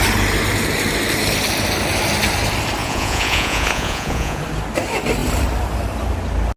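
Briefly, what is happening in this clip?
Wind buffeting the phone's microphone during a walk on a wet street, a steady rushing noise with a heavy low rumble.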